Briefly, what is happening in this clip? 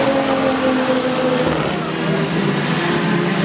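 Mazda Miata race car engine heard from inside the cockpit, pitch climbing and dropping again and again as it revs up and shifts through the gears.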